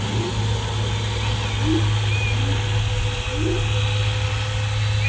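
A steady low hum with short bird chirps and a few brief, low, rising calls over it.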